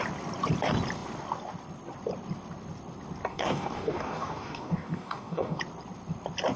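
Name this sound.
water lapping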